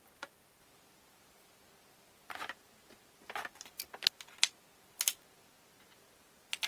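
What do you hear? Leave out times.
Spring clamps and small bar clamps being released and set down on a wooden workbench: several groups of sharp clicks and clatters with quiet gaps between.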